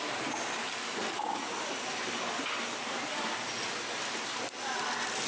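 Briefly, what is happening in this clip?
Food stall ambience: a steady hiss, like steam from the cooking pots, under faint background voices, with a few light clicks and knocks.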